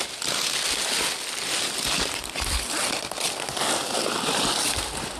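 Footsteps in dry fallen leaves, a crisp crunching and crackling with irregular sharp crackles.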